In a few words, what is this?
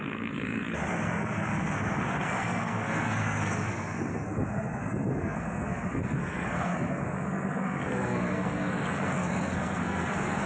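road traffic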